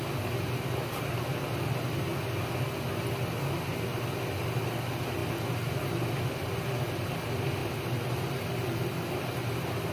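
Steady low background hum of room noise, even throughout with nothing standing out above it.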